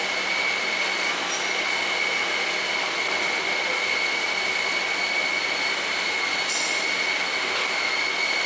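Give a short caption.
Benchtop metal lathe turning a workpiece, the tool cutting and peeling off long stringy chips: a steady whir of spindle and cut with a high, steady whine over it, and a few brief clicks.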